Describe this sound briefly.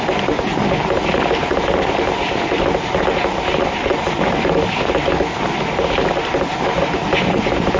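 Footsteps of a walker on a paved road, a continuous patter of steps.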